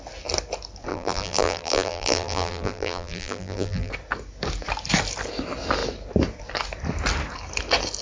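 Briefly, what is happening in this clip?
Close-up chewing and biting sounds of someone eating rice and curry by hand, with crunchy bites and a run of sharp irregular mouth clicks.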